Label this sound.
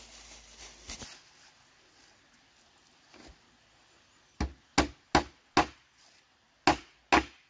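chopping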